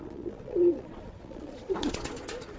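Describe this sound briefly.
Domestic pigeons cooing: several short low calls that drop in pitch.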